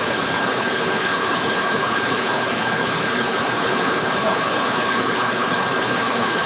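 Steady, even background hiss with two faint, steady high tones running through it.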